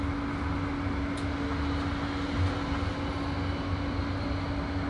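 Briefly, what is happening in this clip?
Karlsruhe tram in motion, heard from on board: a steady low rumble of wheels on street track and a constant hum.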